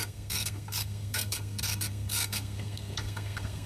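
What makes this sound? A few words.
ratchet wrench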